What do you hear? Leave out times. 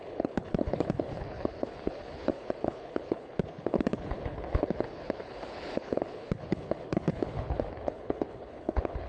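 Aerial firework shells bursting in a dense, continuous volley.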